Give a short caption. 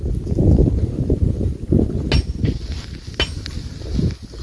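A dog eating from a lump of food on a rock, chewing and crunching.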